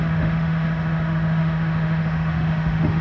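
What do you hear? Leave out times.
Propane forklift engine running.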